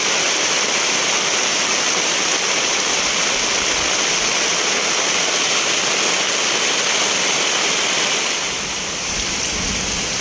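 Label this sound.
rain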